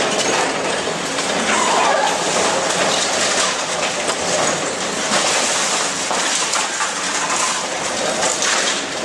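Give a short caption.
Concrete being broken by the hydraulic crusher jaws of a Caterpillar demolition excavator: continuous crunching and cracking, with many sharp cracks as broken concrete pieces fall.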